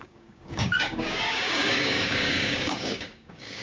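A steady hiss lasting about two seconds, starting and stopping with a click, then a fainter rushing noise near the end.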